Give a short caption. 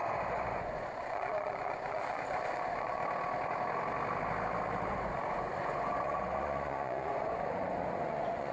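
Off-road 4x4 engines working in deep mud.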